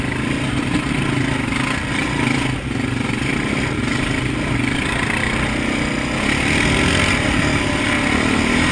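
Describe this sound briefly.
ATV engine running steadily under way over a rough dirt trail, with a few brief knocks from the bumpy ground.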